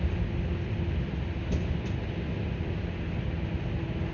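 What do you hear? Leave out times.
Electric bus running, heard from inside the passenger cabin.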